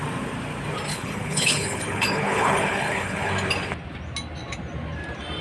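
Light metallic clinks from a long 14 mm socket wrench working loose the lower nut of a car's right engine mount. A handful of short, irregular clinks.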